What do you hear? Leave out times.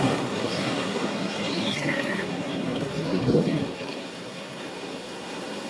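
Surf breaking steadily on the beach while a flock of gulls calls over it, with many short, bending cries scattered through.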